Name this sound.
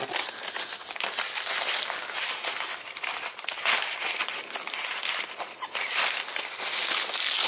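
packing paper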